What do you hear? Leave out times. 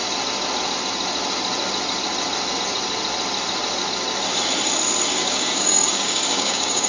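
Metal lathe running steadily with its three-jaw chuck spinning, a steady motor whine with a faint high squeal that comes in a few times while the tool is fed along the work on the compound slide.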